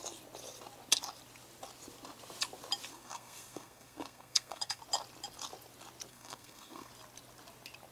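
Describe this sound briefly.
A person eating noodle soup close to a clip-on microphone.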